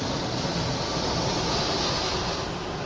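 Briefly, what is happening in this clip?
Automatic car wash running, heard from inside the car's cabin: a steady rumble of the machinery and rotating brushes with water hissing over the car.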